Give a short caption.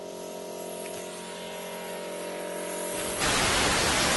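Loud spray-cleaning tool hissing as it blasts an engine block, in two long bursts.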